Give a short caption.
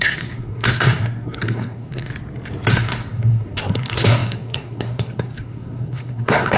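Candy-filled plastic toys being handled and shaken, small hard candies rattling and clicking against the plastic in irregular bursts.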